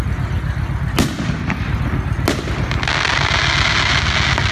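Aerial fireworks shells bursting: a sharp bang about a second in and another about two and a half seconds in, then a steady crackling hiss from about three seconds in, over a steady low rumble.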